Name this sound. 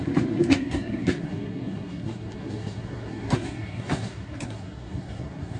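train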